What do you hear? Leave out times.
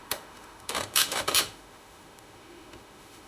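A 1937 Torpedo 15 portable typewriter's carriage mechanism being worked by hand, giving short bursts of rapid metallic ratcheting clicks.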